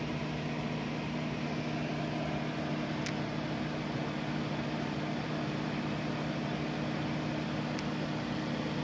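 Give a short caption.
Electric fans running in a grow tent: a steady whirring hum with several low droning tones, and a few faint clicks.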